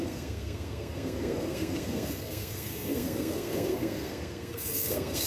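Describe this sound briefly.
Hitachi diesel-electric locomotive 4519 passing at a level crossing, its engine giving a deep, steady drone.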